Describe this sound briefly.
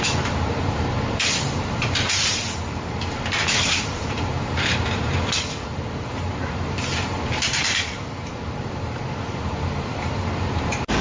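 Hard plastic baby toys clacking and rattling as they are handled and knocked together, in a series of short irregular clatters.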